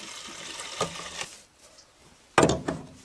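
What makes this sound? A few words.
pouring petrol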